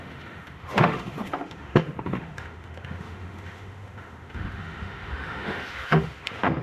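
Inline skate wheels rolling on wet pavement, with sharp knocks of skates landing and striking a wooden picnic table: two loud knocks about one and two seconds in, and two more near the end.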